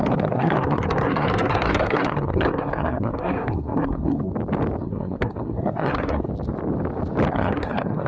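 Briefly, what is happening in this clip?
Strong wind buffeting the microphone, loud and gusting.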